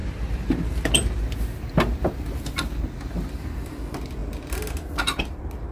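Several short knocks and clicks of handling and climbing into a truck cab, over a steady low rumble.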